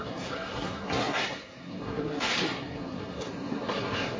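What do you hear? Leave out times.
Manual pallet jack pulled across a trailer floor: its wheels rattle and rumble as it rolls.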